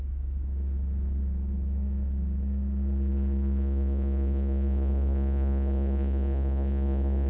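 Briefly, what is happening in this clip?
A car audio subwoofer system playing one deep, steady bass tone at extreme competition level during a timed SPL (dB drag) run.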